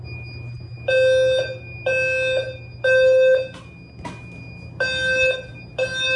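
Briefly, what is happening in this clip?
Fire alarm sounders going off in the temporal-3 evacuation pattern: three short pitched blasts, a pause, repeated. The system is in alarm from a smoke detector set off with test smoke.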